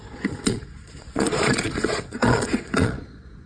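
A nylon stuff sack rustles as a Primus Lite stove pot is pulled out of it. Then come two sharp knocks about half a second apart as the pot is set down on a wooden table.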